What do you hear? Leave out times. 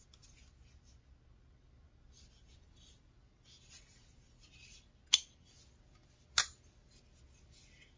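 Kizer Towser K liner-lock folding knife being opened and closed by hand: a few sharp metallic clicks as the blade snaps open into lock and shuts again, with faint sliding and rubbing between them.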